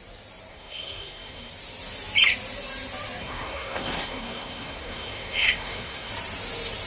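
Pet budgerigars giving two short, sharp chirps about three seconds apart, over a steady high hiss that builds from about one and a half seconds in.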